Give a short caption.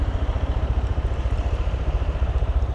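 Motorcycle running on the road, its low engine rumble mixed with wind noise at the rider's microphone.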